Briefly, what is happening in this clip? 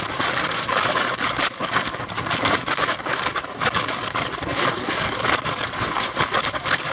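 Indian Railways express passenger train running at speed, heard from a coach doorway: a steady rush of wind and wheels on the rails, with frequent short clicks.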